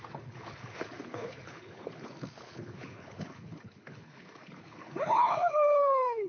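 Wind on the microphone and choppy water around a fishing kayak, with scattered small knocks. About five seconds in, the angler lets out one loud whoop that rises and then falls in pitch.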